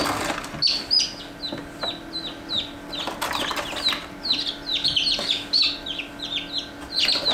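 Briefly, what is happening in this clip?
Newly hatched chicks peeping continuously in quick, high, falling chirps while they are lifted out of an incubator into an oilcloth bag. Knocks and rustles of handling come at intervals, over a faint steady hum.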